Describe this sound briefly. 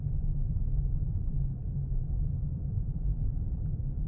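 Road noise inside a moving car's cabin: a steady low rumble from the tyres on a dirt road and the engine.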